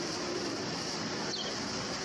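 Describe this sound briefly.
Jet engines of a Boeing 777-300ER on approach, gear down, passing overhead as a steady rumble with faint drifting tones.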